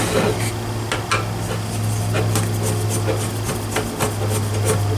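Scattered light clicks and scrapes of a screwdriver bit being set into and working a screw on a power supply's sheet-metal case, with the unit shifted by hand on a wooden bench, over a steady low hum.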